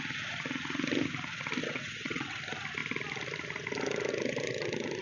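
Hubbub of a dense crowd mixed with motorbike engines running, a steady noisy din with no clear single voice.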